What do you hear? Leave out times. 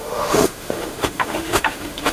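Close-miked eating: chewing of seafood jjamppong noodles and shrimp fried rice, with many sharp clicks of chopsticks and a spoon against bowls.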